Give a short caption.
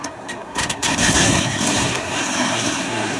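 Ford dump truck's engine running as it drives up, growing louder as it approaches.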